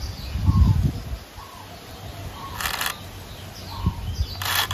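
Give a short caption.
Metal clinks and knocks of a steel variator holder tool and socket being fitted onto a scooter's variator, with a few duller thumps. A bird chirps over and over at an even pace in the background.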